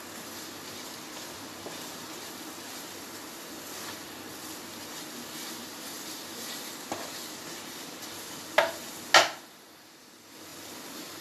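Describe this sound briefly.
Wooden spatula stirring and scraping a thick coconut burfi mixture in a kadai over a gas flame.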